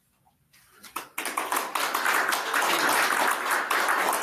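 Audience applauding, a dense patter of many hands clapping that starts about a second in after a brief hush.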